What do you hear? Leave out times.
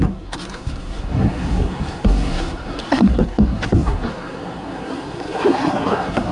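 Kayak paddle strokes in river water.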